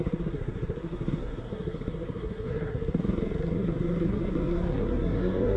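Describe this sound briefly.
Motorcycle engine running steadily at low revs.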